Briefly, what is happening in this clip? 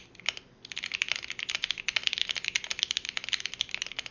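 Typing on a KBDFans Tofu65 2.0 SE custom mechanical keyboard with stock Gateron Oil King switches on a polycarbonate plate and PBT Cherry-profile keycaps. It starts in short clusters of keystrokes.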